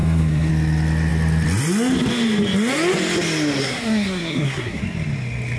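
SSC Tuatara Striker's twin-turbo V8 idling, then revved in about three quick blips that rise and fall in pitch, settling back to a steady idle near the end.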